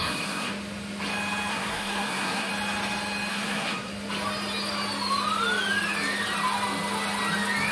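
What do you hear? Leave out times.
Stepper motors on a steel gantry CNC machine running a program: whines that rise and fall in pitch as the axes speed up and slow down, several overlapping, over a steady low hum.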